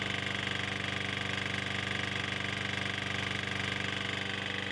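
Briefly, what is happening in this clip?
Snapper push mower's Briggs & Stratton 6.75 single-cylinder engine running steadily with a knocking noise, which the owner blames on the engine having been run low on oil and burning its cylinder walls.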